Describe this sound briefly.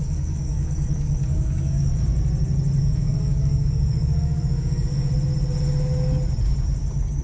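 A 1964 Chevy II Nova's engine running as the car accelerates, heard from inside the cabin, with a belt squeal over the engine rumble. The squeal rises with engine speed. It is the alternator belt slipping, which the owner puts down to a loose belt and an alternator loaded by an always-on electric fan.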